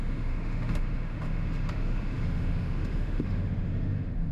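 Loaded lorry's diesel engine running steadily on the move, a continuous low rumble with road noise and a few faint ticks.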